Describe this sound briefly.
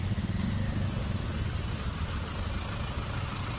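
Motorcycle engine idling close by, with other vehicle engines running around it in slow, stop-and-go traffic: a steady low rumble.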